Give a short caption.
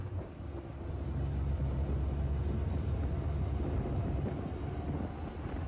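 Side-by-side off-road vehicle driving on a dirt trail, heard from inside the open roll cage. The engine runs with a heavy low rumble of wind and ride noise, easing off briefly a few times.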